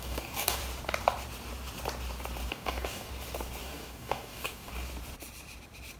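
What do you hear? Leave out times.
Origami paper being folded and creased by hand: soft rustling and crinkling with irregular crisp crackles as folds are pressed.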